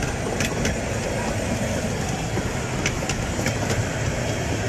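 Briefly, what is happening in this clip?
15-inch-gauge passenger coaches rolling past on the track: a steady rumble of wheels on rail with sharp clicks scattered through it.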